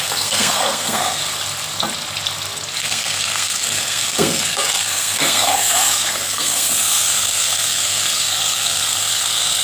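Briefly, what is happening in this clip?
Ground spice paste sizzling steadily as it fries in oil in an aluminium wok.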